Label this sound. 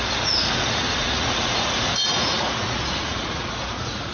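outdoor ambience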